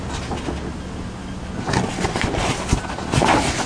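Paper pages of a model-kit instruction booklet being turned by hand, with soft rustles about two seconds in and a louder rustle near the end.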